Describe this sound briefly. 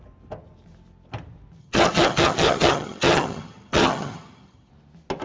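An impact wrench hammers a bolt tight through a socket and long extension at the engine mount.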